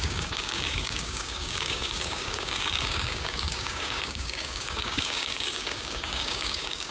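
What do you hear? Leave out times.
Bicycle tyres rolling over a gravel path, a steady crackling hiss, with wind buffeting the microphone in low rumbling gusts.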